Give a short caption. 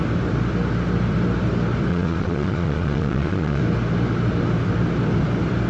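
MBTA Green Line light-rail train running through a subway tunnel, heard from inside the car: a steady rumble of wheels on rail with a low motor hum.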